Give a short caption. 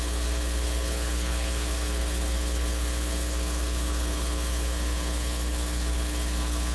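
Steady electrical mains hum.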